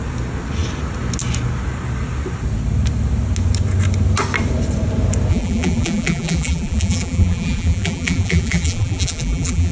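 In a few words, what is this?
metal parts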